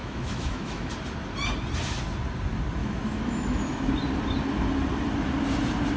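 Siemens Class 707 electric multiple unit at the platform, its equipment giving a steady low hum, with a low drone coming in about three seconds in and holding. A brief rising high chirp sounds about one and a half seconds in.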